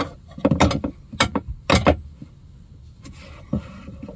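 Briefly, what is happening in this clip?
Plastic clicks, knocks and scrapes as a plastic trim pry tool and a hand work against the plastic instrument cluster housing of a Hyundai Staria dashboard.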